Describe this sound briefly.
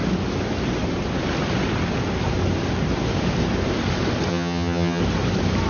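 Motorboat engines running with a low hum, over a steady wash of water and wind noise on the microphone.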